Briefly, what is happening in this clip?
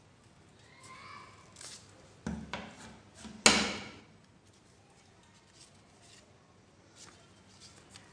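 Sheet of paper being handled and folded by hand, with short rustles and crackles.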